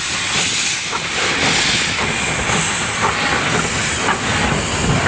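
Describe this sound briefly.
South Australian Railways T class steam locomotive No. 251 hissing steam at its cylinders as it moves slowly.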